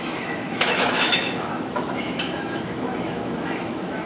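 Metal canning-jar lids and screw bands clinking as they are handled and set onto glass jars, with a burst of jingling clatter about a second in and a few single clicks after.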